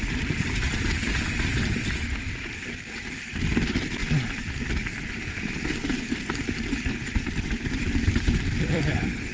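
Wind rushing over an action camera's microphone and mountain-bike tyres rolling over dirt and rock on a fast singletrack descent, a steady noise with a short dip about three seconds in.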